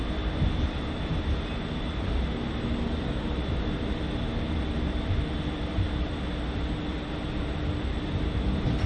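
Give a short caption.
Indian Railways LHB passenger coaches rolling past at close range: a steady rumble and rush of steel wheels on rail, with a faint steady hum over it.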